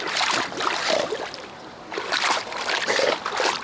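Water splashing and sloshing in irregular strokes as a dog wades at the edge of a lake, the loudest splashes about a second in and again past the middle.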